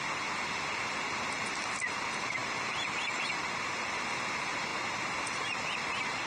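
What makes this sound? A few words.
bird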